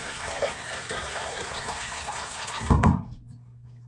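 Shower water running in a small tiled shower stall, an even hiss. Just before three seconds in there is a short, loud thump, and then the water sound breaks off suddenly.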